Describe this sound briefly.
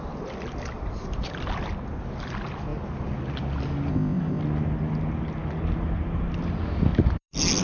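Spinning fishing reel being cranked to bring in a hooked trout, a mechanical whirring of the reel turning.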